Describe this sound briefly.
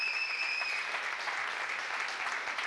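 Audience applauding.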